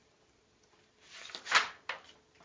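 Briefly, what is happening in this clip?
Handling noise: a string of short, irregular rustles and knocks.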